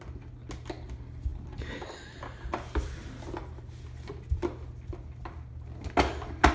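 Plastic toy push lawnmower clicking and clattering on a hardwood floor as a toddler climbs on and scoots it along, with a rolling rattle about one and a half seconds in and two sharp knocks near the end.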